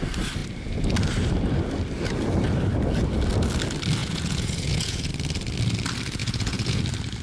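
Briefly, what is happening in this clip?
Inline skates rolling over paving stones and asphalt.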